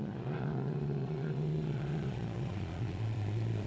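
Trophy truck engine running under power as the truck passes close by. Its note drops shortly after the start and then sinks slowly.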